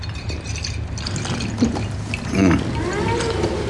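Water being gulped from a plastic bottle in a few separate swallows, over a steady low hum of the train carriage.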